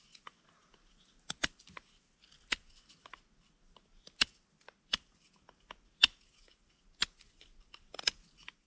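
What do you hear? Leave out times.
Knife blade whittling a wooden bow-drill spindle.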